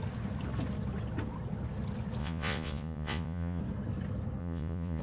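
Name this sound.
boat engine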